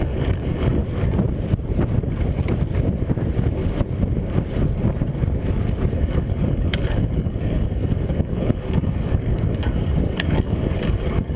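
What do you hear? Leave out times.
Wind buffeting the microphone of a mountain bike's onboard camera while the bike rides fast over a rough dirt forest track, with steady tyre rumble and now and then a short clatter from a bump.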